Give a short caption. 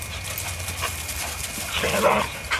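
Poodle panting during play.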